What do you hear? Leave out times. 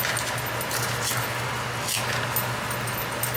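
Light scattered taps and rustles of paper craft pieces being handled on a work surface.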